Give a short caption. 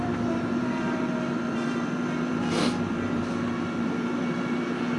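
A steady low machine hum at an unchanging pitch.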